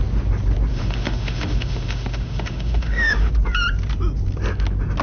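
Marker squeaking on a whiteboard in a few short high strokes about two and a half to three and a half seconds in, among light taps and rubs against the board, over a steady low hum.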